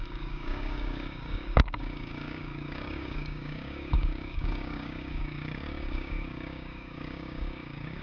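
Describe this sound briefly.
Single-cylinder four-stroke dirt bike engine running under throttle while climbing a rough trail, rising and falling as the rider works the throttle. Repeated knocks and clatter come from the bike bouncing over the ground.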